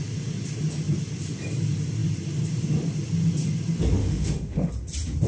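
Passenger train running, heard from inside the carriage: a steady low rumble. About four seconds in, a deeper rumble joins it, with scattered short clatters of the wheels on the track.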